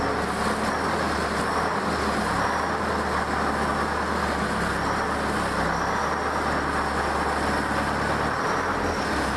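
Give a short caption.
Zetor 7245 tractor's diesel engine running with a fake turbo whistler stuck in its exhaust tailpipe. It gives a steady thin, high whistle over the engine note.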